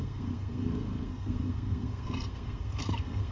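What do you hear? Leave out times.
Domestic cat purring steadily while being stroked on the head.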